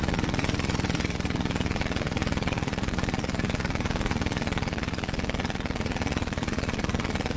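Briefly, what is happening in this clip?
1952 Wisconsin AHHD single-cylinder air-cooled engine running a Devilbiss four-cylinder two-stage compressor pump, charging the tank as the pressure gauge climbs.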